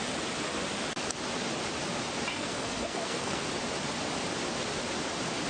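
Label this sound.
waterfall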